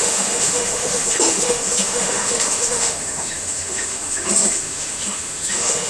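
Chickpea and potato curry simmering in a metal karai, a steady bubbling hiss of the liquid with a little water freshly added to cook the potatoes through. A single sharp click about a second in, and a few soft knocks near the end.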